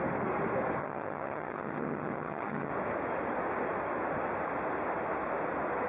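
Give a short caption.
Steady rushing noise of wind and moving floodwater, with no distinct events.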